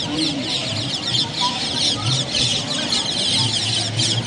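Many small birds chirping at once, a dense unbroken chatter of short falling calls, over a low steady background hum.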